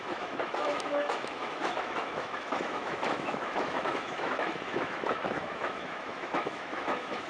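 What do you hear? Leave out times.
Railway carriage wheels running over jointed track and pointwork, with an irregular run of clicks and clacks over rail joints and crossings above a steady rumble of running noise, heard through an open carriage window.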